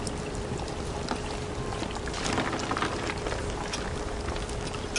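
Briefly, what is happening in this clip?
Background tapping track: a steady soft patter and hiss, scattered light taps and clicks, and a faint steady hum underneath.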